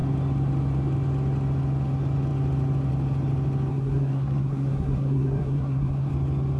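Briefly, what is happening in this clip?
Steady drone of a Robinson R44 Raven II helicopter's Lycoming IO-540 engine and rotors, heard from inside the cabin.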